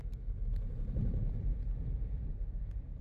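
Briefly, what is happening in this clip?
Car driving on a highway, heard from inside the cabin: a steady low rumble of road and engine noise.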